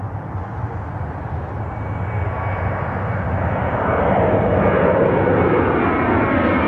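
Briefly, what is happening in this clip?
Boeing 737-700's CFM56-7B jet engines at takeoff power as the airliner climbs out and passes overhead.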